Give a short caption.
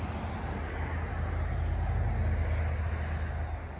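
Road traffic going by: a steady low rumble.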